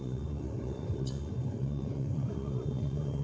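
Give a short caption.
Steady, loud drone of an ATR 72 turboprop's engines and propellers heard inside the cabin during the climb after takeoff, with a faint steady high whine over the low drone.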